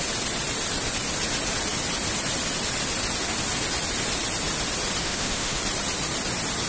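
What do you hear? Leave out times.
Tsudakoma weaving loom running, with its mechanical tuck-in device working at the fabric edge: a loud, steady machine noise with a strong high hiss.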